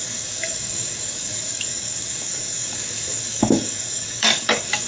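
A spoon stirring watery tomato soup base in a steel pot, faintly. It is followed by a dull knock about three and a half seconds in and a few sharp clicks near the end.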